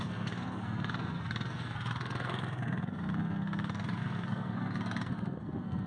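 ATV engine running at fairly steady revs, easing off briefly about two seconds in and picking up again a second later.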